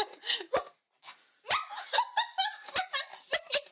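A baby spitting out a mouthful of drink in a spluttering spray about one and a half seconds in, then giggling and squealing in short bursts broken by sharp spitting pops.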